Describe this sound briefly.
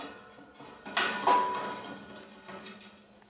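Heavy steel axle parts clanking together as they are handled and set in place: a series of sharp metallic knocks, each ringing briefly.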